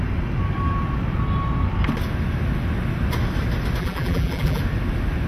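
Steady low rumble of harbour background noise, even in level, with two faint clicks about one and a half and three seconds in.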